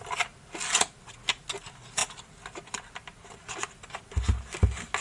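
Fingers handling a cardboard box: faint scattered clicks, taps and scrapes on the cardboard, with a few soft thumps about four seconds in.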